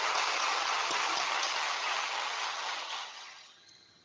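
Audience applause, a dense patter of many hands clapping, dying away about three and a half seconds in.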